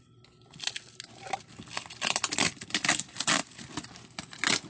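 Packing tape ripped off a cardboard box and the cardboard flaps pulled open, in irregular rasping and crackling bursts that start about a second in.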